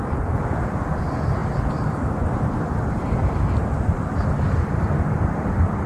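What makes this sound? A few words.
road traffic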